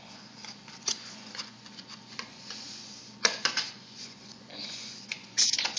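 Clear plastic toy packaging crinkling and rustling as it is handled, in short scattered rustles, louder about three seconds in and again near the end.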